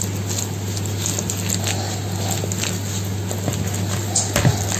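Metal potato masher working through soft, buttery boiled potatoes in a pot: scattered soft squishes and light clicks, with a couple of sharper knocks of the masher against the pot about four and a half seconds in, over a steady low hum.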